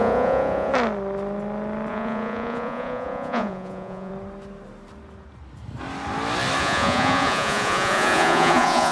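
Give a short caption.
BMW E93 M3's V8 accelerating hard away.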